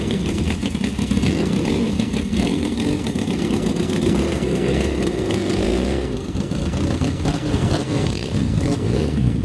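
Two Yamaha XS650 air-cooled parallel-twin motorcycle engines running loud, the bikes pulling away one after the other; the sound lessens about six seconds in as they ride off.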